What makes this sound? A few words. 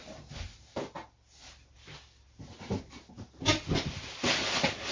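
packaging rustle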